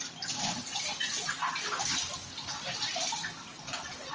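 Kitchen tap running into a stainless steel sink as dishes are rinsed under it, with scattered light knocks and clinks.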